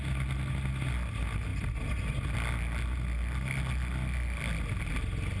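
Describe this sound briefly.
Engine of a small single-seat Mini Corvette race car, heard from onboard, running hard at a steady pitch, with loud wind and road noise.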